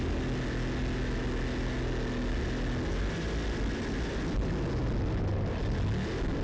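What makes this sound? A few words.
truck engine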